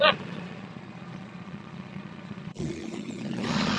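A low, steady engine hum, with a brief vocal sound just after the start. About three seconds in it gives way to a hiss that rises toward the end.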